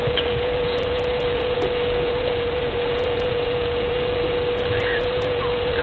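A steady, even hum held at one pitch, with a few faint short bird calls behind it and a single sharp click about half a second in.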